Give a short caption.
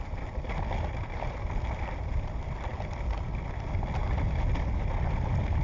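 Wind buffeting the microphone of a camera moving along a country road.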